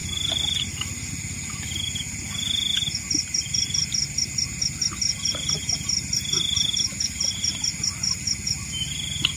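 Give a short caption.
Chorus of night insects.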